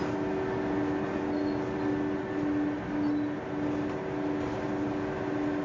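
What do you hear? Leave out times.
Rag tearing machine running, shredding old cloth.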